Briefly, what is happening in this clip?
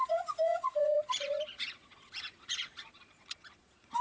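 Handheld bird-call whistles blown to imitate birdsong: many short chirps and quick rising and falling whistled notes.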